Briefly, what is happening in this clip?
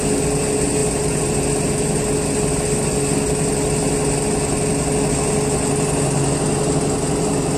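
A few sharp clicks.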